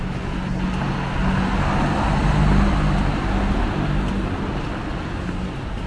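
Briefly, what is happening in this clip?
A motor vehicle passing by on the street.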